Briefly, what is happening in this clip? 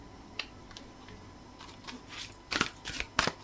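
A deck of cards shuffled by hand.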